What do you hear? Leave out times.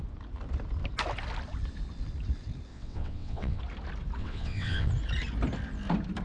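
Canoe on the water while a big fish is fought on rod and reel: a steady low rumble with water and hull noise.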